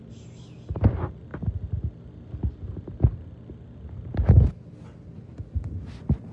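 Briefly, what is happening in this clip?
Irregular dull thumps and knocks.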